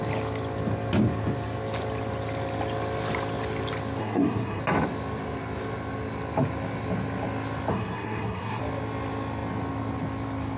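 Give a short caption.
Water sloshing and splashing in the hull of a fibreglass canoe.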